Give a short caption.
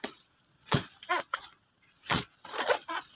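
Irregular sharp knocks with crackling and rustling of dry oil palm fronds and stalks, from harvesting work at a young oil palm. There are about six knocks.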